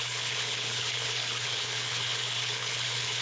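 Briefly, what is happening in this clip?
Beef shank searing in olive oil in a deep pot on high heat, sizzling steadily over a steady low hum.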